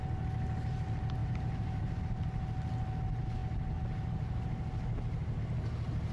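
The engine of a wooden abra water taxi running steadily under way, a constant deep drone. A thin steady whine rides above it and drops out a little past the middle.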